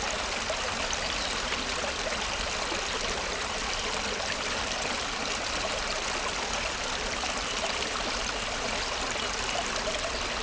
Thielenbruch, Köln, Deutschland - Strunde, Umbach
sound of small river Strunde in Thielenbruch forest. The Strunde was an important source of energy at the begining of industrialistion times, when the water was driving over 40 mills along its path.
(Sony PCM D50, DPA4060)
21 March 2019, 18:30